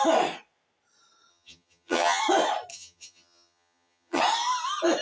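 A person coughing loudly in three harsh bouts about two seconds apart, part of a lingering coughing fit.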